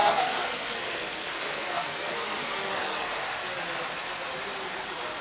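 Large-scale model train running past on metal track: a steady rushing rattle of wheels on the rails.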